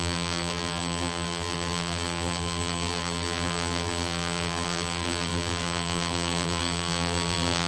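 Hexacopter's electric motors and propellers whirring steadily, picked up by the onboard camera, with the pitch rising near the end as the throttle comes up. A steady high whine from the onboard audio/video link runs throughout.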